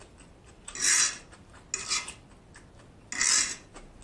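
Close-miked eating sounds from forkfuls of chow mein noodles: three short raspy noises about a second apart.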